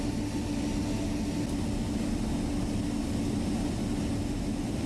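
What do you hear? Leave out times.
Jet airliner's engines at taxi power heard from inside the passenger cabin: a loud, steady drone with a low hum.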